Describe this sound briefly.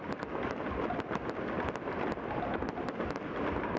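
Aerial fireworks bursting overhead in a dense, continuous barrage.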